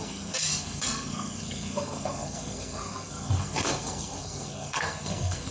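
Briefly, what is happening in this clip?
Chickens clucking and small birds chirping in the background, with a few sharp knocks.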